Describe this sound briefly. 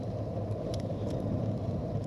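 Wind rushing over the microphone of a handlebar-mounted camera, with tyre noise from a cyclocross bike rolling on a wet road at about 15 mph.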